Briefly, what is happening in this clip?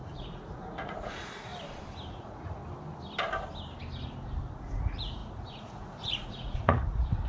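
Small birds chirping and calling.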